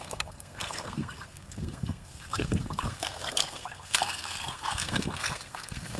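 Hands groping and splashing in shallow, muddy rice-paddy water, with irregular wet splashes and squelches of mud.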